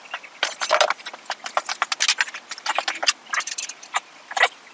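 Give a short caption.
Hand tools and metal fasteners clicking, clinking and rattling in quick, irregular succession as a motorcycle's fuel tank is being unbolted.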